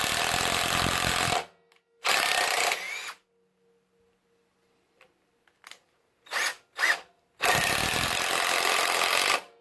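Bauer 20V compact impact driver driving a 3-inch deck screw, its impact mechanism hammering in trigger bursts. There is a two-second run at the start and a shorter one about two and a half seconds in, then a few quick blips, and another two-second run near the end.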